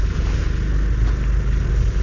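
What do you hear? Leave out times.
Wind buffeting the microphone in a steady low rumble.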